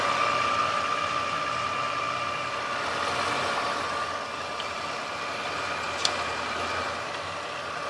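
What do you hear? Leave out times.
Cylinder boring bar's electric motor and drive running with a steady whine as the bar is brought back up out of a freshly bored small-block Chevy cylinder.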